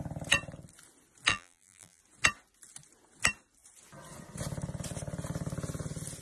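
Immobilised elephant breathing with a deep, pulsing rasp for about a second at the start and again from about three and a half seconds in to near the end. In between, four sharp metallic clicks about a second apart, from metal tools working on the wire rope snare around its foot.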